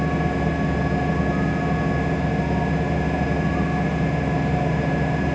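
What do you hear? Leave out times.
Passenger ferry boat's engine running steadily under way, with the rush of water from its wake.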